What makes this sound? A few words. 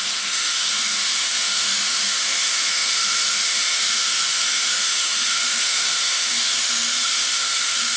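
toilet flush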